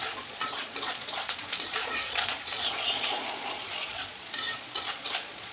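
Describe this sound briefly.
Metal spatula scraping and clinking against a kadai as sliced onions are stirred while frying in oil, under a light sizzle.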